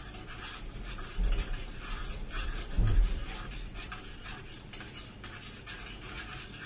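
Teaspoon stirring Turkish coffee in a small metal cezve, scraping against the inside of the pot in quick repeated strokes. Two low thumps come about one and three seconds in.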